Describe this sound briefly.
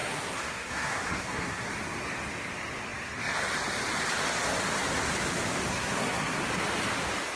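Ocean surf breaking and washing up the sand among wooden pier pilings, coming in surges.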